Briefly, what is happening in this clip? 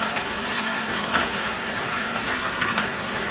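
John Deere 6210 tractor's four-cylinder diesel engine running steadily at a constant pitch while pulling a mouldboard plough, heard from the cab. Occasional sharp ticks and rattles sound over the engine.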